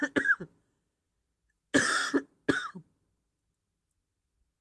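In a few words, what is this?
cough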